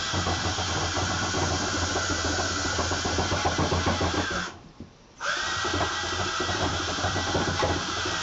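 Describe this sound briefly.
Cordless drill spinning the Carboy Cleaner's shaft and pads inside a glass carboy that holds a little water.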